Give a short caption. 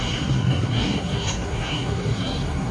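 Small birds calling: a steady chatter of short chirps.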